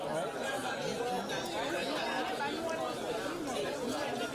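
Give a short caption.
Crowd chatter: many people talking at once in small groups, voices overlapping into a steady babble with no single speaker standing out.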